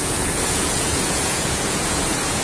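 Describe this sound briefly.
A river in flash flood, its muddy brown water rushing past in a loud, steady churning noise.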